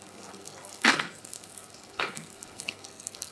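Chicken breast frying in foaming butter in a frying pan over medium-high heat: a steady soft sizzle, with two louder sharp crackles about a second apart.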